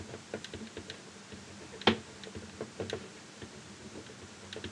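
Four-colour ballpoint pen lettering block capitals on paper: faint, irregular taps and scratches as the tip touches down stroke by stroke, with one sharper tap about two seconds in.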